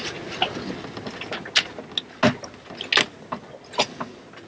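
Scattered small clicks and knocks of hands and tools working at a diesel engine's primary fuel filter housing, the sharpest knock about two and a half seconds in.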